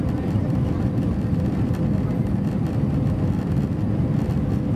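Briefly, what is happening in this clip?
Steady cabin noise of an Airbus A320 with IAE V2500 engines on approach with flaps extended: a loud, even rumble of airflow and engines, with a faint steady hum tone running through it.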